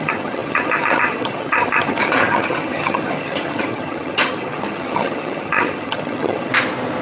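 Scattered light clicks and taps from equipment being handled while the audio is hooked up: a quick run of four about half a second in, a few more just after, then three single sharper clicks spaced about a second apart, over a faint room hum.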